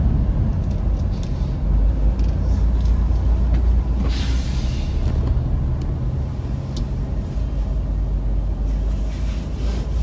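Steady low rumble of a car idling at a standstill, heard from inside the cabin along with surrounding traffic. A brief hiss comes about four seconds in.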